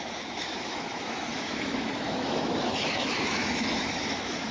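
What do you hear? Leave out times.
Steady rush of a river in flash flood, swollen and running high over its banks.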